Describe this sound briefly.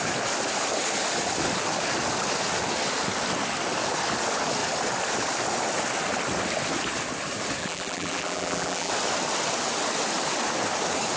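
Bow wave of a 42-foot sailboat under way, water rushing and splashing steadily along the hull.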